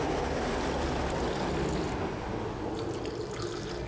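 Hot cocoa tea poured in a thin stream from one enamel mug into another, a steady trickling pour that eases off slightly near the end. Pouring it back and forth between the mugs cools the tea.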